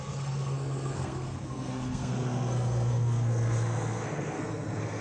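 Twin-turboprop airliner taking off and climbing past, with a steady low drone of engines and propellers. The drone swells to its loudest about three seconds in, then eases off, dropping slightly in pitch as the plane passes.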